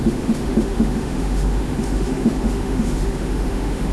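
Dry-erase marker writing on a whiteboard: a series of short, faint strokes and small taps.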